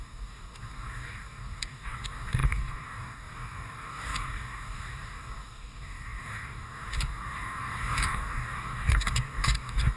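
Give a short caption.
Snowboard sliding and carving through soft snow, a steady hiss of the board on snow with rumble underneath. Several sharp knocks break through as the board rides over bumps, the loudest things heard.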